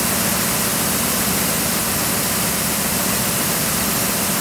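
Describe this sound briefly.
Steady, even rushing noise with a low hum beneath it, unchanging throughout, like air or machinery running.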